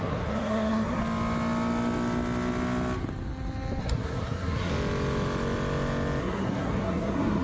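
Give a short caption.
Porsche 917/10's fuel-injected flat-12 engine heard from the cockpit at racing speed, climbing in pitch through the gears with each upshift dropping the note back.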